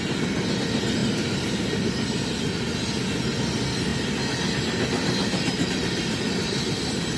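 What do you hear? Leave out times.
Union Pacific freight train of open-top cars rolling past: a steady rumble and clatter of wheels on rail, with a faint high wheel squeal at times.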